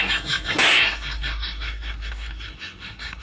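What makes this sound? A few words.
slap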